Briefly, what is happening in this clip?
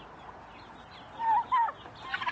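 A backyard flock of chickens with a turkey, calling.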